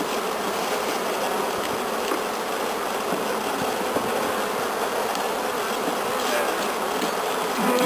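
Honeybee colony buzzing steadily from an open hive, with a few faint knocks as wooden hive frames are handled.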